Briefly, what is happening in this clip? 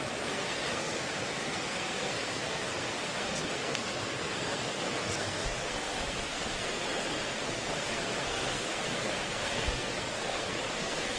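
Shallow rocky creek rushing steadily over stones and through a riffle.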